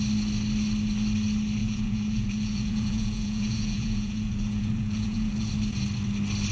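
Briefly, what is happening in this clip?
Yamaha SX190 jet boat's engine and water jet running at a steady cruising pace, with wind and water rushing past.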